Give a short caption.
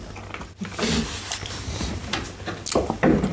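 People eating rice and curry with their hands: chewing and mouth sounds with irregular small clicks of fingers on steel plates, over a low steady hum.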